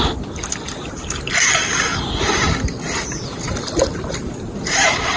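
Water splashing in three short bursts as a hooked fish thrashes at the surface beside a small boat.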